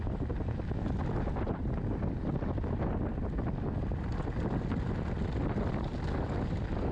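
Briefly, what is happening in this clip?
Wind buffeting the microphone of a handlebar-mounted action camera on a moving mountain bike: a steady low rush, with a few faint ticks from the bike on the dirt trail.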